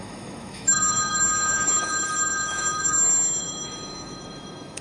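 Mobile phone ringtone: a bright ring made of several steady high tones sounding together. It starts suddenly about a second in and fades away over the next few seconds.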